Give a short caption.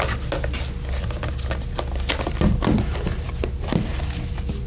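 A hand rummaging through paper raffle slips in a plastic tub.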